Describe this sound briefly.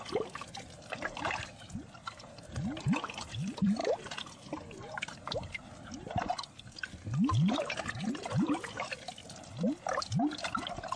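Water drops falling into water.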